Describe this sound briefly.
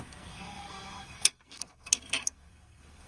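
Wrench and 17 mm deep socket working the engine-mount bolts: irregular clusters of ratchet-like clicking and metal clanks against engine-bay parts, over a steady low hum.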